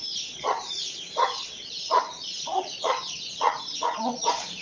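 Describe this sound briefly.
Chickens clucking in short, repeated calls over a constant layer of high chirping.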